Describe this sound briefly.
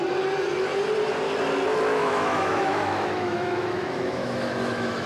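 Dirt-track stock cars racing, several engines running hard together, their pitch rising and falling as the cars pass.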